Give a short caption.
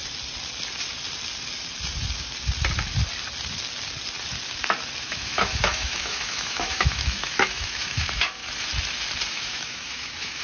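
Rice sizzling in butter on a Blackstone flat-top griddle.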